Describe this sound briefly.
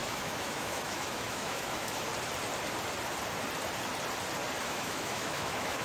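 Heavy rain pouring steadily, an even hiss.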